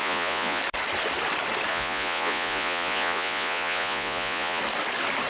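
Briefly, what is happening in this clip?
Kimchi pancake frying in oil in a frying pan on a portable gas burner.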